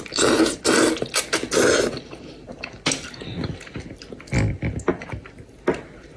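Close-up eating sounds of spaghetti: a run of loud slurps as the strands are sucked in, then wet chewing with a few sharp clicks.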